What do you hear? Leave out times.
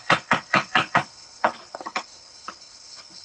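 Wooden mallet striking a chisel to cut an opening in a green bamboo tube.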